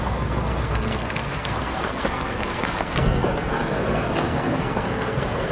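Steady wind rumble on the microphone, with scattered faint clicks and taps and a brief louder bump a little over two and a half seconds in.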